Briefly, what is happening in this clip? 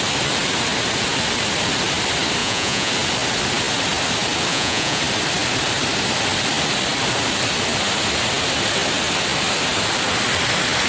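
Waterfall: a steady, loud rush of falling water.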